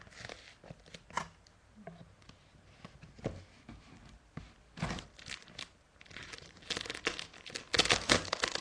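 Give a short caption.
Packing tape being peeled and ripped off a taped cardboard box, in irregular rips and crackles.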